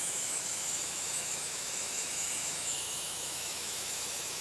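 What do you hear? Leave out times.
Spray nozzle spraying, a steady hiss.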